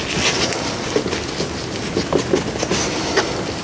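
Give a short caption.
Gloved fingers spreading wet fire cement over the inside lining of a small steel forge: quiet, irregular scraping and rustling with small clicks, coming in short bunches.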